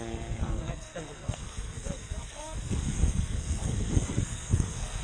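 Skis sliding and scraping over snow during a downhill run, with wind rumbling on the camera's microphone. A voice calls out briefly near the start.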